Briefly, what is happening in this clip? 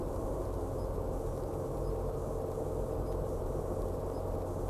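Steady low drone of a car's engine and tyres on the road, heard from inside the cabin while driving, with an even hum running through it.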